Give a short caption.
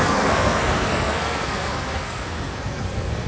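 Steady rushing noise that swells and ebbs slowly.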